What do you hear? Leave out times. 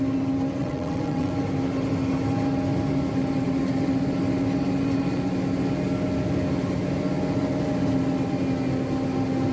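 John Deere self-propelled forage harvester running steadily while chopping maize, a loud unbroken drone with a strong low hum.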